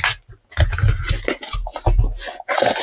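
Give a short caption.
Cardboard packaging being opened and handled: scraping, rustling and light knocks of cardboard and plastic.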